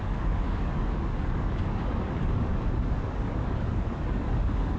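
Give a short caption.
Steady road traffic noise.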